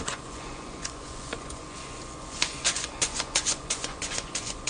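A deck of oracle cards shuffled by hand: a few scattered soft clicks at first, then a quick run of sharp card snaps from about halfway through.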